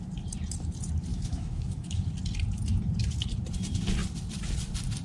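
Light, scattered clicks and rustles of a squirrel moving over dry fallen leaves, growing busier in the second half, over a low steady rumble.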